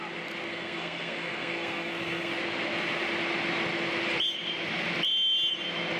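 Steady rush and hum of the blower fans that keep an air-supported sports dome inflated, with two brief high-pitched tones about two-thirds of the way through.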